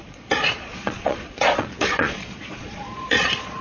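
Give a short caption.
Spinach being stirred in a steel kadai.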